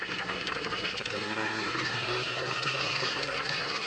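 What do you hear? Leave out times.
Motorcycle engine running under way, its note rising several times as it accelerates, over steady wind rush.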